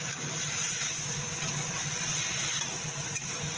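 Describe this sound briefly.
Fiddlehead fern greens (dheki saag) sizzling as they are stir-fried in a black kadai, with a spatula stirring and scraping against the pan. A steady low hum runs underneath.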